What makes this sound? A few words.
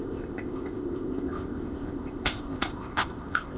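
panipuri shell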